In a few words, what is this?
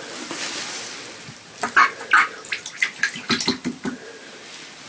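water splashing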